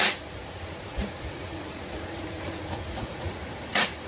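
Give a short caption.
Chef's knife slicing the rind off a whole pineapple in downward strips.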